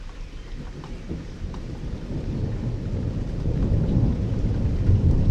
15:01 Berlin Bürknerstr., backyard window - Hinterhof / backyard ambience
Berlin, Germany, 1 June 2022, ~15:00